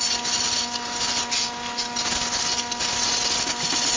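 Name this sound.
rubbing wood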